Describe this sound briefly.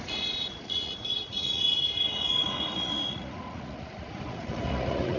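Jet airliner engines at climb thrust passing overhead.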